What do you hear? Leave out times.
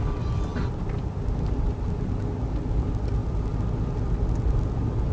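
Off-road 4x4 driving on a rough dirt track, heard from inside the cabin: a steady low engine and tyre rumble with a few short knocks and rattles from the bumpy ground.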